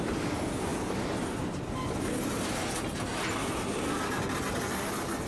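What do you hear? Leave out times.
Freight train cars rolling past on poorly maintained track: steel wheels clicking and clanking over the rails, with a few short metallic squeals.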